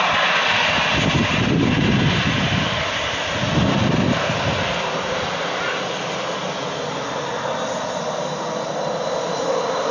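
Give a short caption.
Airbus A321-211's CFM56-5B jet engines at taxi power, a steady rushing hum as the airliner taxis onto the runway. Several brief low rumbles break in.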